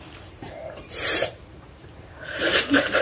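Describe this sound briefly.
Slurping of noodles and short, hissing breaths from a person eating very spicy noodles, in a few brief bursts; the hissing intake of breath is a reaction to the burning heat.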